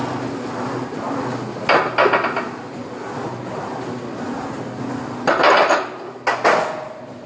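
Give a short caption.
Iron weight plates on a heavily loaded barbell clanking against each other and the metal bar.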